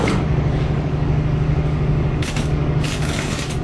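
Electric arc welding on a steel stand: about two and a half seconds in the arc strikes and crackles and sizzles in spurts, over a steady low hum.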